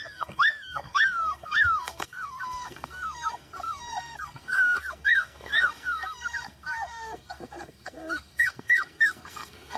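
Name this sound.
puppy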